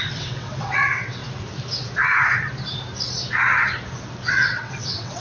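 A bird calling: about five calls roughly a second apart, the two in the middle the loudest, with fainter high chirping between them over a low steady hum.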